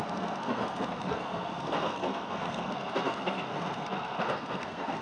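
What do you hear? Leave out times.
Electric train running along the line, heard from inside the carriage: a steady rumble of wheels on rail with many small rattles and ticks.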